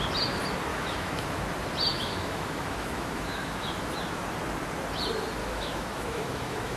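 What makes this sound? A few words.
birds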